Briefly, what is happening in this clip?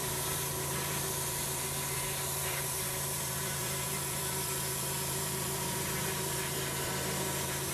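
Pressure washer with a twin-headed turbo lance blasting water onto block paving: a loud, steady hiss of the jet over the machine's low hum.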